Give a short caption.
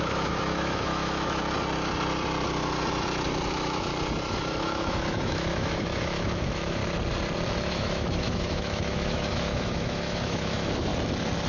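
The 1977 Troy-Bilt Horse rear-tine tiller's original 6-horsepower Tecumseh single-cylinder engine running steadily under load while its tines churn hard, dry soil.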